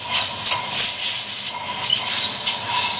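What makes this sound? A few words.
air gun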